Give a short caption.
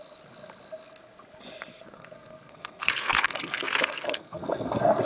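Underwater sound of a scuba diver breathing through a regulator.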